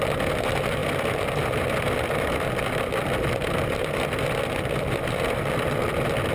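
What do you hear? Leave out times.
Mini sprint race car's engine running hard, heard from the onboard camera with wind and wet-track noise.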